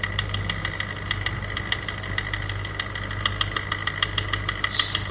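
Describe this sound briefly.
Small electric motor of a rotating display turntable running with a steady low hum and a quick, even ticking.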